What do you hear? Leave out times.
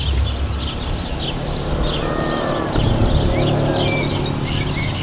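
Seaside ambience with breaking surf.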